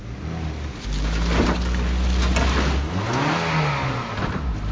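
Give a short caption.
Vehicle engine revving in repeated bursts, its pitch rising and falling, as the stuck vehicle strains in mud and water.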